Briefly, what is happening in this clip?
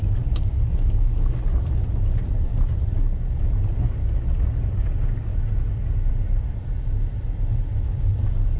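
Car driving along an unpaved gravel road: a steady low rumble of engine and tyres on the loose surface, with a few faint ticks.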